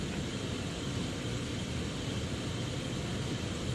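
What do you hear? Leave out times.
Steady low rumble and hiss of a room's ventilation system running, with no distinct events.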